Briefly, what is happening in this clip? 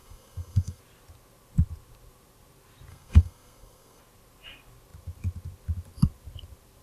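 Computer keyboard being typed on: short, irregular runs of key clicks, with a few louder single key strikes.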